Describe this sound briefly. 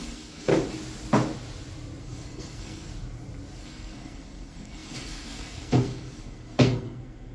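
Mitsubishi hydraulic elevator.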